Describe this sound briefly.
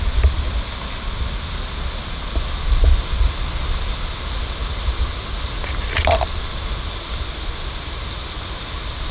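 Steady rushing hiss of a waterfall, with a few short bumps and rustles against the microphone.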